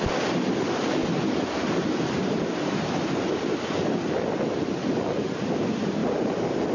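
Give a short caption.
Steady rush of a large whitewater rapid, the river pouring through a standing wave and hole at high flow.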